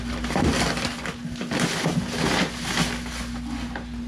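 Rustling and scraping of clothing against a cardboard shipping box as a garment is rummaged for and pulled out, in irregular bursts.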